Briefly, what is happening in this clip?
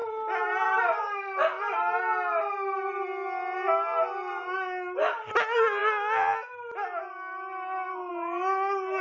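Siberian husky howling, or 'singing', in long wavering notes one after another, with a few short sharp yelps in between.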